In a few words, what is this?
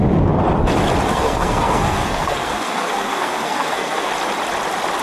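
stream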